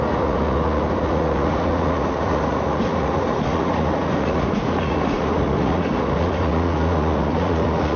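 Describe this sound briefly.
An ADtranz diesel locomotive passes close beneath, hauling an intercity train.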